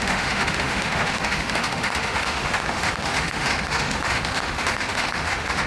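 Audience applauding steadily: many hands clapping at once, without a break.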